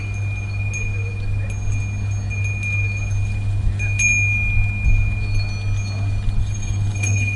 boxberg, transnaturale, installation, klangplateau - boxberg, bärwalder see, bell installation